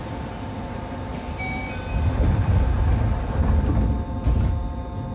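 Interior sound of a Yokohama Municipal Subway 3000A car (Mitsubishi GTO-VVVF) standing at a station: a steady hum of the car's equipment, with a heavier low rumble and a few thuds from about two seconds in, lasting about three seconds.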